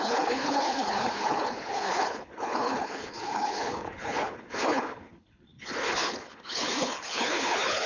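R/C monster truck's electric motor and drivetrain whining as the throttle is worked, the pitch climbing and falling in spurts with short gaps between, over the hiss of tyres throwing dirt.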